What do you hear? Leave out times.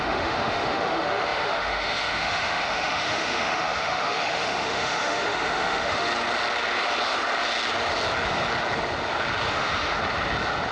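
Airliner engines running loud and steady, with a stack of pitched engine tones over a rushing noise.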